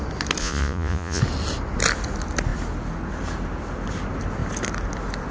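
Footsteps crunching in cold, dry snow, a string of short crunches that is strongest about two seconds in and thins out later. A low, steady rumble lies beneath.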